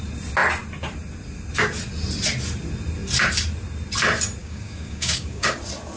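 Kitchen knife chopping green beans on a plastic cutting board: separate sharp knocks, about one a second at an uneven pace, over a faint low hum.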